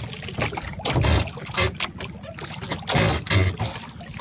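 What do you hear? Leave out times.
Water slapping and splashing against the hull of a small outrigger boat, in irregular bursts over a steady low rumble.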